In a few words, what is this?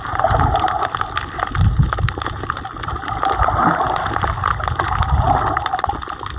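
water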